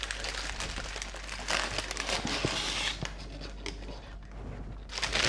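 Paper food wrapper crinkling and rustling as it is pulled off a fried chicken sandwich and scrunched up by hand, louder near the end.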